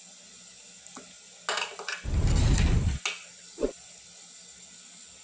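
Water running briefly in a gush of about a second and a half, then a single short knock.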